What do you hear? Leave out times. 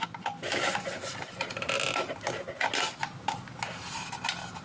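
Handling noises from a plastic pistol-grip RC transmitter being lifted out of its foam packaging insert and turned over in the hands. Irregular rubbing and scraping come with short clicks and knocks.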